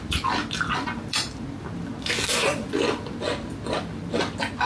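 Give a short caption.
Close-up crunching and chewing of raw cucumber, a run of crisp crackles.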